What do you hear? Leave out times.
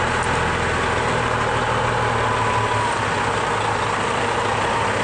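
Heavy diesel log truck engine running steadily at idle, a continuous unbroken drone.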